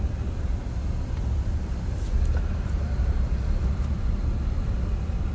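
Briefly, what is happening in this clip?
A vehicle driving slowly, heard from inside the cab: a steady low rumble of engine and road noise.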